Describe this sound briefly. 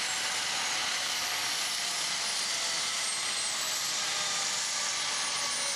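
MD 900 Explorer helicopter on the ground with its twin turboshaft engines and main rotor running down after landing. A steady loud rush with several whines that fall slowly and evenly in pitch as the turbines spool down.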